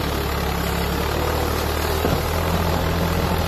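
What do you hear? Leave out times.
Swaraj 744 FE tractor's three-cylinder diesel engine running steadily.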